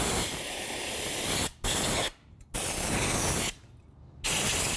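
Blasts of compressed air from a blow gun hissing into a gas oven burner tube to blow out built-up dust: four bursts, three of a second or more and one short one, with brief gaps between.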